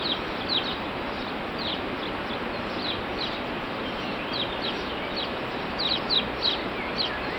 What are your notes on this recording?
The recording was made on the train line between Benevento and Avelino, a rail line that was shut down in October 2012.